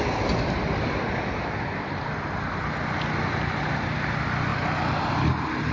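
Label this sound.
car engine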